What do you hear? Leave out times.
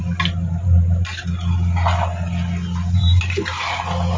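A long metal spoon clinking and scraping against a stainless steel pot as chicken pieces are stirred.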